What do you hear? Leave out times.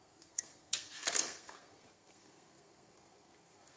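Light handling noises of a clear plastic model-kit sprue: a few brief hard-plastic clicks and knocks as it is moved and set down on a cutting mat.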